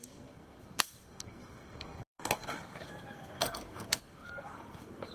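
A single sharp shot from a homemade prototype sub-machine gun pistol about a second in. After a break, several metallic clicks and clacks of gun parts being handled on a workbench vise.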